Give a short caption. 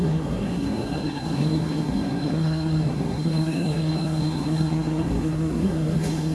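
Jakarta MRT train pulling into the station behind the platform screen doors and slowing to a stop: a steady low rumble and hum.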